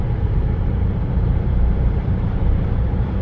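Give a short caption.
Diesel engine running steadily.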